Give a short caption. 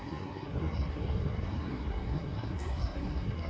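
A long rake of cement hopper wagons rolling past at close range: a steady rumble of wheels on the rails.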